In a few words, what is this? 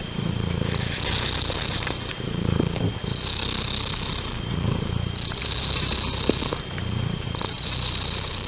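cat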